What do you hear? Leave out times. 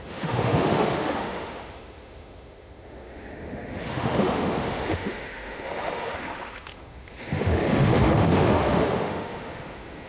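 Small ocean waves breaking and washing up a sandy beach.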